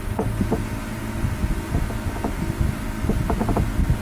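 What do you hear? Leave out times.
Light, irregular clicks and taps over a low steady rumble, with no speech.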